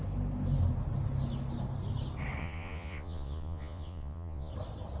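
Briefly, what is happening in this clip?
Street ambience with birds chirping throughout.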